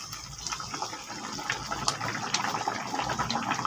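Thick shrimp balado sauce simmering in a wok, bubbling with a steady patter of small pops that grows louder. The sauce is reducing as its water cooks off.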